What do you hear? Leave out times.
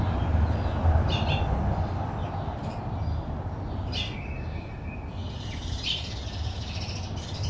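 Small songbirds chirping at a nest box: many short, quick chirps repeated throughout.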